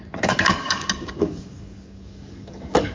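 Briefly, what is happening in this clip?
Hard plastic parts of a toy garbage truck and its bins being handled: scattered clicks and knocks.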